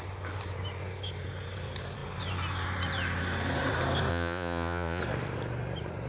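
Background ambience: a steady low hum, like a vehicle engine, that grows louder through the middle and fades again, with short high chirps now and then.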